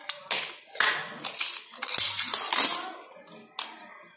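A brass padlock and its keys being picked up and handled on a hard tiled surface: a string of sharp metal clicks, knocks and key jangling, with the busiest clatter just before three seconds in.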